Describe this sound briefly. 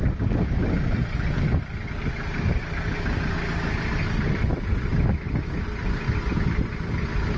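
Steady motor vehicle and road noise.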